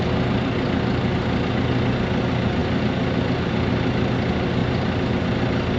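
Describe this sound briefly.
JCB telehandler's diesel engine running steadily while its boom lifts a tractor front linkage on chains.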